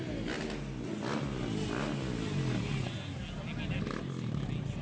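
Motorcycle engines running and revving, their pitch rising and falling, over the chatter of a crowd.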